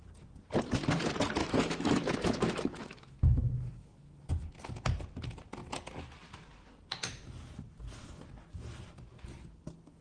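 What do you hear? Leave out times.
Handling of a measuring cup and an almond milk carton on a wooden table.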